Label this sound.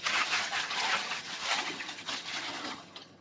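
newspaper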